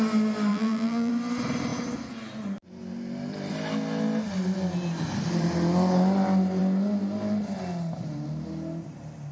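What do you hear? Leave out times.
Rally car engines revving hard, the pitch rising and falling with throttle and gear changes.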